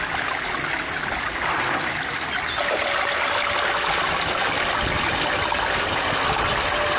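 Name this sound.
water stream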